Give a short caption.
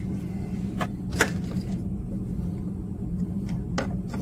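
Scattered light clicks and knocks of hands working a new rubber fuel hose onto its fitting among metal hose clamps, over a steady low hum.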